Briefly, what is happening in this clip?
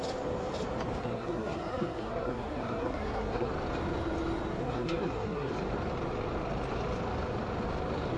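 Skid steer running under load with a hydraulic power rake attachment, its rotating drum churning through dry soil and grass. The noise is loud and steady, with a faint whine that wavers in pitch now and then.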